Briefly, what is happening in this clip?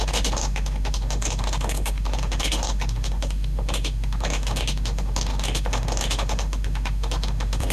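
Fast continuous typing on three mechanical keyboards in turn, with a short break between each. First a DSI Mac Modular with Cherry MX Brown switches.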